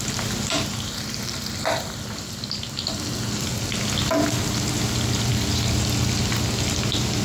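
Sliced onions and green chillies sizzling in hot oil in a frying pan while a plastic spatula stirs them, knocking sharply against the pan three times.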